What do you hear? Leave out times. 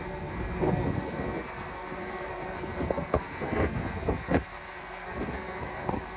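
An engine idling steadily while a field cultivator's wings fold up hydraulically. Several sharp metal clanks and knocks come from the cultivator's steel frame, a cluster of them near the quarter mark and single ones later.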